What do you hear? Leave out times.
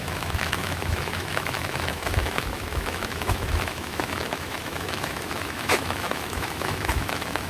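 Steady rain.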